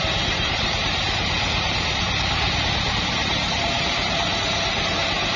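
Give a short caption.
Homemade band sawmill running steadily while a wooden plank is fed along its table and ripped lengthwise by the band blade.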